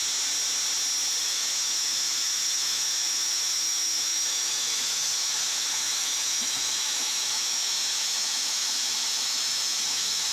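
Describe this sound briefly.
Einhell TE-TS 1825 U table saw running with a steady, high-pitched motor whine.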